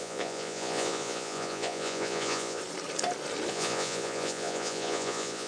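Wooden spatula stirring mutton and potato curry in an open aluminium Hawkins pressure cooker, with a steady sizzle of the curry frying and scattered taps and scrapes of the spatula against the pot.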